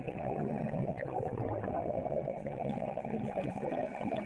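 Dense rush of air bubbles churning and rising underwater, heard from below the surface: the air burst of an underwater model rocket launch.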